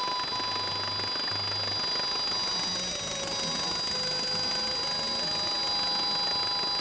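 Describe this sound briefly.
Steady hiss with several thin, steady, high-pitched tones over it; a lower tone switches on and off and short beeps come and go.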